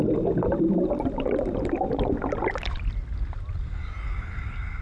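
Scuba exhaust bubbles rushing and crackling past an underwater camera housing, heard from underwater. About three seconds in the sound suddenly drops away as the camera breaks the surface, leaving only a faint steady background above water.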